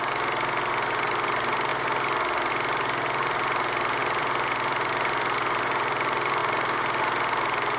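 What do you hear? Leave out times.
Steady mechanical whirring noise with a faint low hum.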